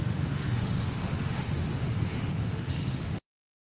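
Steady low outdoor background rumble with a faint high chirp about three seconds in. It cuts to silence for about half a second near the end.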